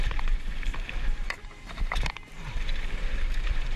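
Mountain bike riding down a bike-park trail: wind buffeting the microphone with a steady deep rumble, tyre and chain noise, and a couple of sharp knocks near the middle as the bike hits bumps.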